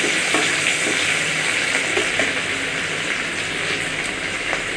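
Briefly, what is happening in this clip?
Chopped onions sizzling in hot mustard oil in a steel kadhai as they are fried toward brown, with a few short scrapes and taps of a metal spatula against the pan.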